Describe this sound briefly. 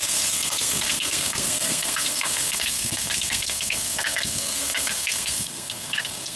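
Chicken pieces deep-frying in hot oil in an iron karahi, a steady sizzle with crackling pops.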